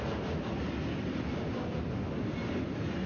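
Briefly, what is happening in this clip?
Freight train of log-loaded wagons rolling past at close range: a loud, steady rumble with wheels clattering over the rail joints.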